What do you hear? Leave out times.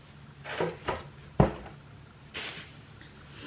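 A package being handled and opened.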